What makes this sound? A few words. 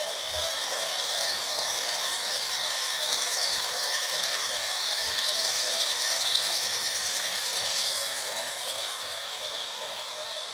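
model train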